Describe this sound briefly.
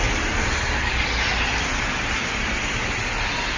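Steady city traffic on a rain-wet road: passing cars and scooters with their tyres hissing on the wet asphalt, over a low engine rumble.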